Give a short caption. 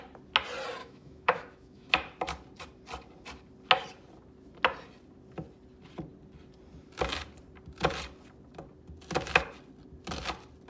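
A chef's knife dicing an onion on a wooden cutting board.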